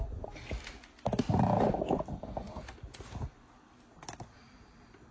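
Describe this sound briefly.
Phone handling noise as the phone is picked up and set at a new angle.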